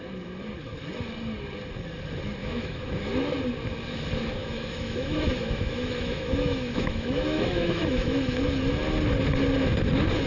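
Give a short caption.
Jet ski engine running at speed, its pitch rising and falling again and again as it crosses the waves. Several sharp slaps and splashes come as the hull hits the wave crests.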